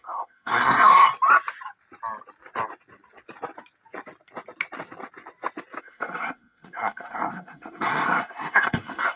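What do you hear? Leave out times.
A flock of domestic geese eating grain from a plastic bowl: constant rapid clicking and rustling of bills in the feed, broken by occasional honks.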